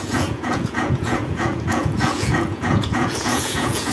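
Open-mouthed chewing and lip-smacking, about four smacks a second, as dry pork trotter is eaten by hand.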